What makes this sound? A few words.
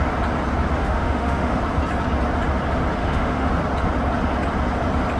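diesel locomotive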